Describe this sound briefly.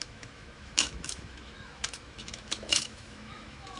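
Small plastic building bricks clicking and clattering as hands sort through a pile of loose pieces on a wooden tabletop.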